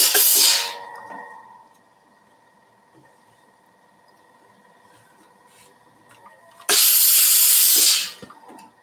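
LauraStar steam iron with an iron shoe giving two hissing bursts of steam into mesh fabric while pressing binding, the first ending about half a second in and the second lasting about a second and a half from about six and a half seconds in.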